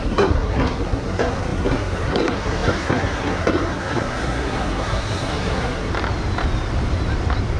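Fishing boat engines running with a steady low rumble, with scattered sharp cracks every second or so.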